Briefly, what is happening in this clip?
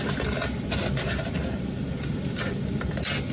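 Scattered light clicks and knocks of a skillet and kitchen things being handled on a counter.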